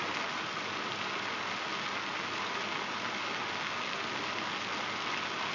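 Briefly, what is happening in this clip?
Pot of water with farfalle pasta at a rolling boil.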